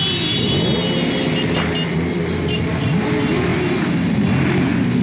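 A column of motorcycles riding past one after another, engines revving up and down as each goes by close.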